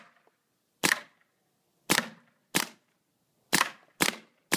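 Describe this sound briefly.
Bob Long Victory V1 poppet-valve paintball marker firing eight shots, each a sharp pop with a short ring.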